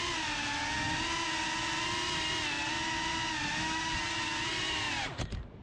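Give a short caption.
FPV racing drone's brushless motors and propellers whining, the pitch rising and falling with the throttle, heard from the GoPro mounted on the drone.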